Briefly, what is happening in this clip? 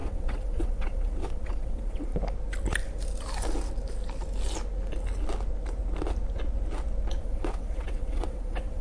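Close-miked chewing and biting of crispy breaded fried chicken, with many short sharp crunches throughout, over a faint steady hum.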